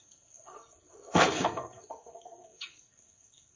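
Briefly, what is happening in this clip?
Crickets chirping steadily.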